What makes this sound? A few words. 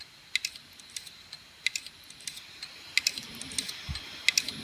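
hard drive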